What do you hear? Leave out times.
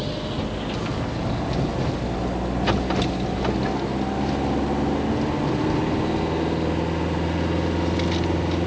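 Car engine and road noise heard from inside a moving car.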